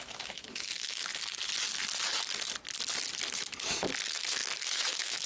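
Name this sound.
foil wrapper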